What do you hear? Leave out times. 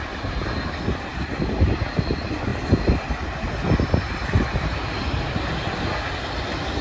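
Reading & Northern 2102, a 4-8-4 steam locomotive, approaching and passing close by.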